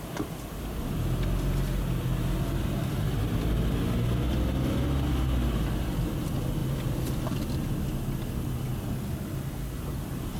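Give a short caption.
A car's engine and tyres heard from inside the cabin as it drives slowly, with a low steady hum.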